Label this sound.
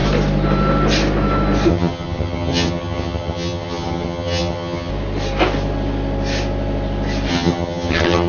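backup alarm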